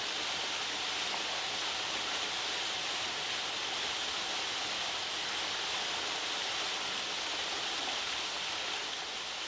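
Waterfall dropping about 20 metres into its plunge pool: a steady, even rush of falling water.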